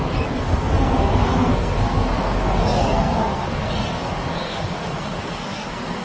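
Birds chirping in short, scattered calls over a rushing background noise with low rumble that eases off about three and a half seconds in.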